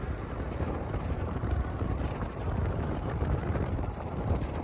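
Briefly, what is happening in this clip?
A car on the move: steady, loud rumbling road and wind noise, with rushing wind on the microphone.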